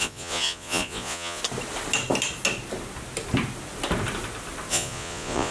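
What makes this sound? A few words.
lathe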